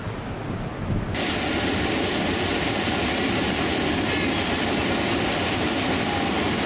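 Steady rushing of whitewater rapids, turning louder and brighter about a second in.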